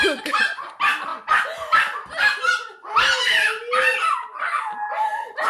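Small terrier whining and yelping in a rapid string of short, high cries, about two a second: an excited greeting.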